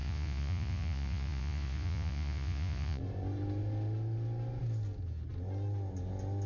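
Honda H23A-swapped Civic's four-cylinder engine heard from inside the cabin, pulling hard with the revs climbing, dropping at a gear change about five seconds in, then climbing again. For the first three seconds before it there is a steady low drone.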